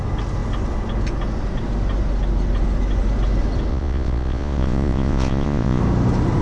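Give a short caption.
Renault Trucks T-range lorry's six-cylinder diesel engine running under way, heard from the cab along with tyre and road noise. A faint regular ticking runs through much of it.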